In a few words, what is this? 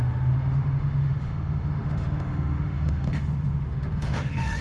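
motor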